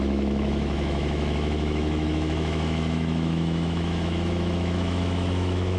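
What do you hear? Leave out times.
Kenworth semi truck's turbo diesel engine pulling a loaded lowboy through the gears.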